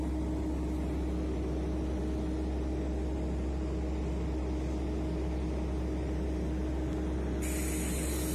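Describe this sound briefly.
Heavy diesel tipper truck engine running steadily at raised revs.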